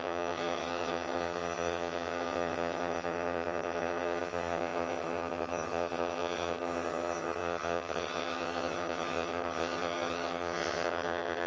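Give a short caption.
Radio-controlled model trucks and a model wheel loader working sand.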